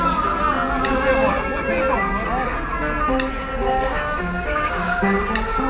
Heping Park, Shanhai - singing
Old people are singing traditional songs, Erhu, Binaural recording, Zoom H6+ Soundman OKM II